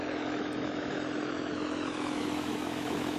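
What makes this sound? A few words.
aircraft engine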